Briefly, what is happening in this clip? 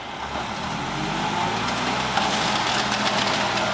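Diesel engine of a Mack LE automated side-loader garbage truck, running while its arm lifts and dumps a cart. After a cut, the truck comes down the street with its engine pitch rising and falling several times as it speeds up and slows between stops.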